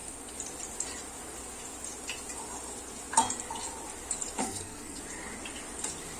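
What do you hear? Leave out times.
Eggplant slices frying in hot oil with a steady sizzle, while a metal slotted spoon clinks and scrapes against the stainless steel kadai now and then as the fried pieces are scooped out.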